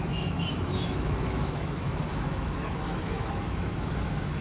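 Mahindra Bolero pickup's diesel engine idling, a steady low rumble.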